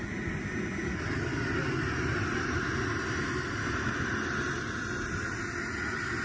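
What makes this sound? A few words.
jet turbine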